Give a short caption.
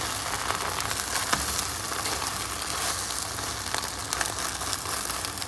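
Eggs with chopped spring onions sizzling and crackling in a little olive oil in a nonstick frying pan, with a plastic spatula stirring and scraping at times.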